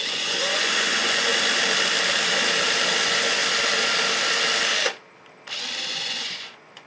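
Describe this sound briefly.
Cordless drill spinning a small bit into a clarinet's body to bore a screw hole.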